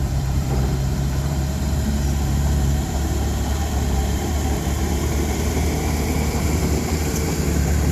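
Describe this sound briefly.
Dump truck's diesel engine running steadily with a constant low hum while its bed is tipped up to unload soil.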